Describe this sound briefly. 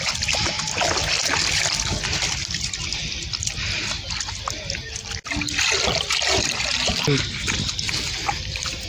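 Barefoot feet splashing and squelching through shallow muddy water and soft paddy mud, with many scattered short splashes and slaps.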